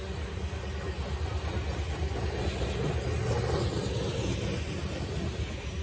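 Canadian Pacific coal train's steel coal cars rolling past close by: a steady rumble of wheels on rail that swells a little about halfway through.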